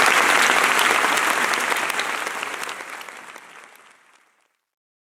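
A large auditorium audience applauding, the applause fading out over about four seconds.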